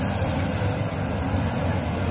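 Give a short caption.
Caterpillar 525D grapple skidder's diesel engine running steadily under work, with a wavering whine over it. A few sharp knocks break through.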